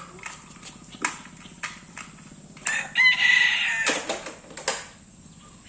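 A rooster crowing once, about three seconds in, one held call. A few light clicks of plastic toy trucks being handled can also be heard.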